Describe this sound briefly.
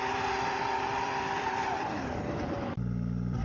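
Toyota Chaser JZX100's turbocharged JZ straight-six engine during a drift run.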